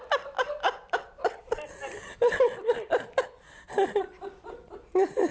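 Two women laughing heartily, with bursts of hand clapping mixed in; the laughter comes in short choppy peals and fades near the end.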